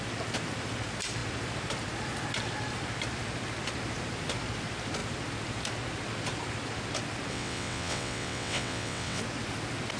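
Sharp, regular ticking, about one tick every two-thirds of a second, over a steady hiss and a low hum that fades away.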